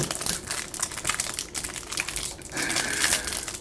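Trading card pack wrapper crinkling and crackling as it is handled and opened by hand, a dense run of small crackles.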